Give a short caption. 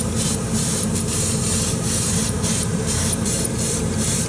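Gravity-feed airbrush spraying clear coat onto small plastic model-car parts: a continuous hiss of air and paint over a steady low hum.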